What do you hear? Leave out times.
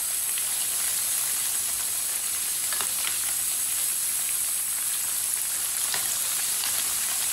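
Cauliflower chapli kababs shallow-frying in hot oil in a pan: a faint, steady sizzle, with a few light clicks of a spoon in the pan as the kababs are turned.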